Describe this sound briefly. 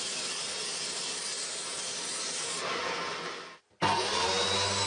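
Homemade disc sander running while wooden and MDF pieces are pressed against the abrasive disc.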